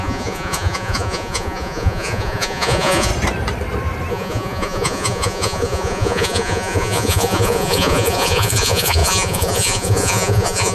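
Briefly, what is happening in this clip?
Metal utensil clinking and scraping against a metal cooking pot while stirring, in irregular light taps.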